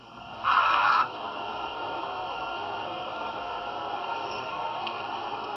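Steady hiss of an open phone line through a speakerphone during a pause in the call, with a short, louder burst of noise about a second in.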